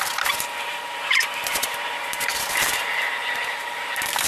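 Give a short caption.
Hands working double-sided foam tape onto a plastic side splitter: scattered clicks, scrapes and crinkles of tape and backing film.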